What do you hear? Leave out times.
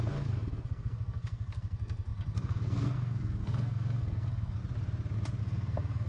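ATV engine running under load through a mud trail, its throttle blipped in several rising and falling surges, with light rattles and knocks from the machine.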